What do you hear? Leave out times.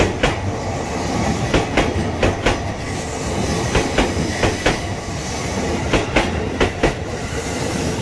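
Level-crossing bell ringing with two steady tones.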